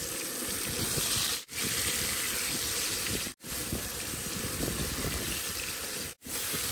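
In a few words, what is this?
frying food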